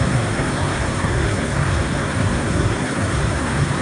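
Steady machinery drone of an automated plating line in a factory hall: a constant even noise with a low hum beneath, unchanging throughout.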